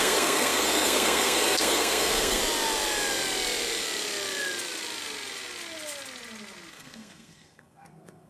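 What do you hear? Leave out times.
12-volt DC dynamotor (electromechanical motor-generator) started by jumpering its solenoid: two sharp clicks.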